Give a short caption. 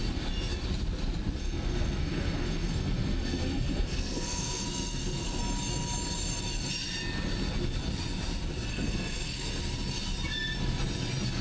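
Coal train's open-top cars rolling past, a steady low rumble of steel wheels on rail.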